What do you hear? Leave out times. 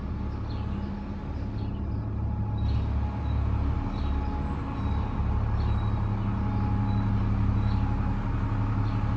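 Low, steady diesel engine hum of a New Flyer D40LF city transit bus with a Cummins ISC engine, drawing near.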